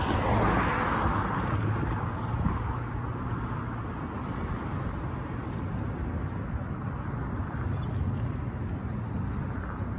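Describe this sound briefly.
Road traffic driving over a railroad crossing: a steady rumble of car tyres and engines.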